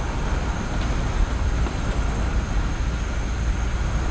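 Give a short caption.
A vehicle driving over a grassy field track.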